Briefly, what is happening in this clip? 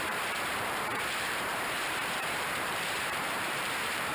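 Steady, loud rushing of airflow over the microphone of a camera mounted on a radio-controlled jet's wing in flight, with no distinct engine tone.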